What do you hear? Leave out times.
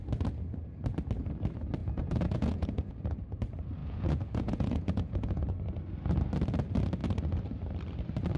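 Large fireworks display: a non-stop barrage of aerial shells bursting, with rapid, overlapping booms and bangs.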